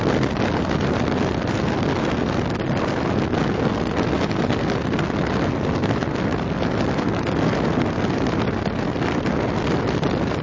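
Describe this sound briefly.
Steady rush of wind over the microphone mixed with the drone of a Honda Africa Twin parallel-twin motorcycle cruising at a constant speed.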